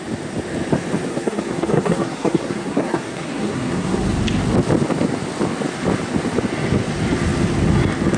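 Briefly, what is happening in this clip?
Superdong II high-speed passenger ferry passing close: its engines running under the rush and splash of its bow wave and wake, with wind buffeting the microphone.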